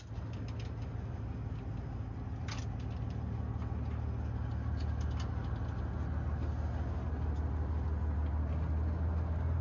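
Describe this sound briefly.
Steady low drone of the Aurora 3 sightseeing boat's engines heard on board.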